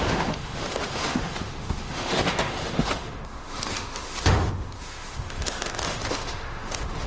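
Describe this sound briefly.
Cardboard food packages and plastic wrappers rustling and knocking as they are handled and packed into a cardboard box.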